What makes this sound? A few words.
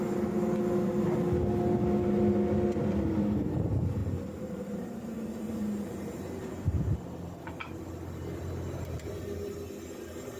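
bandsaw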